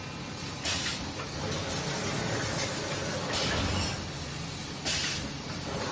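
EPE foam disc-knife cutting machine running: a steady mechanical noise with three short hisses, about a second and a half, three and a half and five seconds in. Near the end a rapid, even ticking of about five a second starts up.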